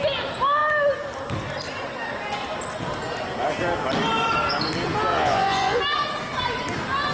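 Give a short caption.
A basketball being dribbled and players' sneakers squeaking on a hardwood gym floor during play, with scattered voices from players and spectators.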